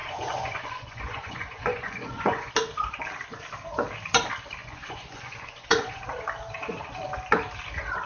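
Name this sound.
frying pan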